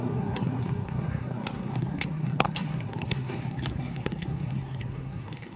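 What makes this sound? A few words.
plastic bag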